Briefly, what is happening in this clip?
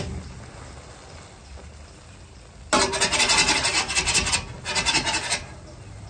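Metal spatulas scraping across a steel flat-top griddle in about six rasping bursts, working crisped cheese loose from the cooking surface.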